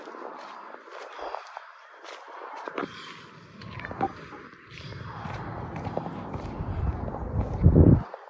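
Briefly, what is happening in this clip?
A small dog whining.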